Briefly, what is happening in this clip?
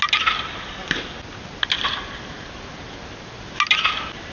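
Slowpitch softball bat (a 2017 Louisville Slugger Super Z Balanced) striking pitched softballs.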